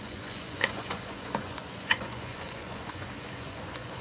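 Stingray and water spinach frying in a pan with a steady sizzle, while a utensil stirring the food clinks sharply against the pan about five times.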